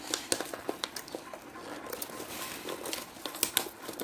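Plastic blister packaging and cardboard backing card of a toy car being handled and opened: irregular crinkling with many sharp crackles.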